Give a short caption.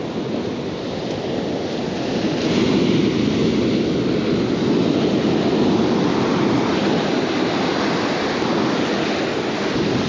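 Ocean surf breaking and washing up a sandy beach, a steady rush that swells louder in slow surges as waves come in.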